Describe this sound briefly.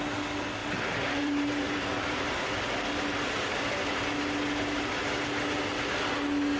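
Steady workshop machinery hum.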